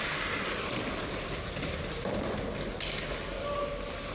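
Ice hockey play on the rink: a steady hiss of skates on the ice, with three sharp clacks of sticks and puck, the loudest a little over two seconds in.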